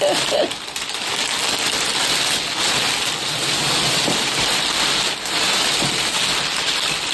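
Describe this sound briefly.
Clear plastic wrapping crackling and rustling around a roll-packed mattress as it unrolls and expands.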